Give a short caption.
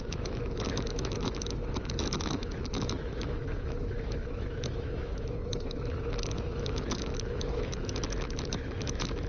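Loud, steady wind buffeting the camera microphone while descending a mountain road at speed, with a steady hum underneath.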